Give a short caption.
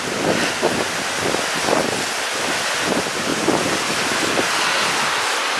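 River Lyn rushing over boulders, a steady loud hiss of flowing water.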